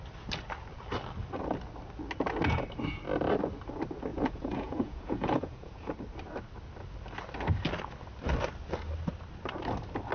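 Plastic interior door trim panel of a VW Passat B6 being pulled and worked loose by hand: scattered sharp plastic clicks and knocks, with one louder crack about two seconds in.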